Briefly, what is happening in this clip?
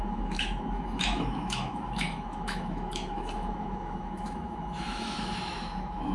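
Close-up eating sounds of a man chewing fried fish: a run of wet mouth clicks and lip smacks, with a couple of breaths through the nose.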